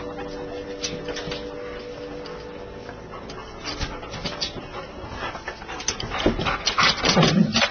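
Pet dog (German Shorthaired Pointer) whimpering, then a quick run of clicks and knocks from about five and a half seconds in, loudest near the end.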